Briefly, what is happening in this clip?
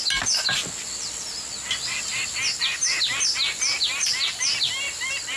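Tropical bird ambience.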